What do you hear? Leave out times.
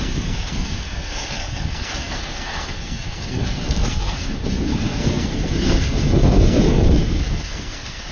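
Rumble of a freight train's open gondola wagons rolling past on the rails.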